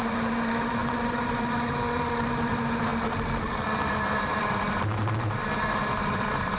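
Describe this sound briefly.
IAME X30 two-stroke kart engine at racing speed.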